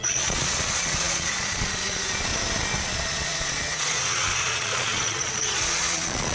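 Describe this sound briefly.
Angle grinder with a thin abrasive cut-off disc cutting into a jammed steel drill chuck, starting a moment in and running steadily as a high whine with a grinding hiss.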